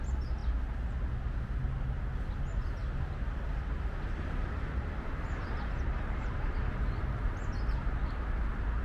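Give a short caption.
Outdoor city-park ambience: a steady low hum of distant traffic.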